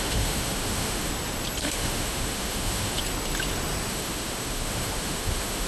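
Outdoor background noise: a steady low rumble like wind on the microphone, with a faint steady high whine and a few small faint ticks, the most noticeable a quick pair about one and a half seconds in.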